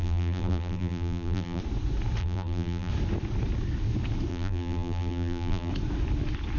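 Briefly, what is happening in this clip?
Wind buffeting the microphone of a camera on a moving bicycle, a steady loud rumble, with scattered clicks and knocks from the bike rattling over the trail.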